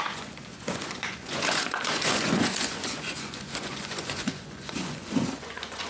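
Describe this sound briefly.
Plastic-bag filler crinkling and burlap sacking rustling as the sack is handled and its mouth is gathered and tied with twine: irregular crinkles and crackles coming in quick clusters.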